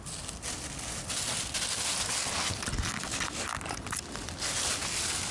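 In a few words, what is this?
dry leaves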